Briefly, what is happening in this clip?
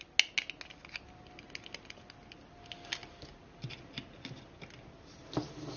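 Plastic handling noise: a string of small clicks and rustles as a clip-on plastic dress is worked off a miniature princess doll.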